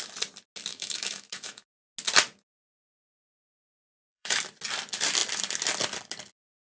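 Foil Pokémon booster pack wrapper being torn open and crinkled in four bursts. The shortest, loudest burst comes about two seconds in.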